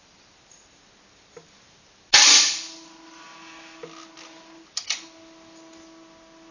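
A single air rifle shot about two and a half seconds in: one sharp crack with a short ring-out in the room. About two and a half seconds later come two light mechanical clicks.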